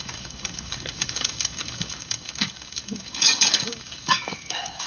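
Wood campfire crackling in a steel fire ring while a metal tool pokes and stirs the coals into a bed, with a louder patch of scraping and clinking about three and a half seconds in.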